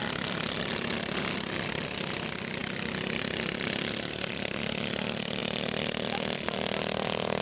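Small go-kart engines running as karts lap a dirt track, a steady engine drone. About six seconds in, one engine becomes louder and clearer, as a kart comes nearer.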